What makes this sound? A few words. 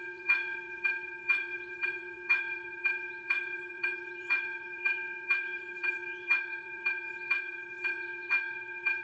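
crossing bell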